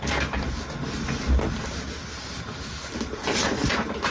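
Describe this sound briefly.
Paper and plastic rustling and crinkling as a rolled canvas and a paper sheet are handled and rolled up on a wooden table, with irregular soft taps and clicks.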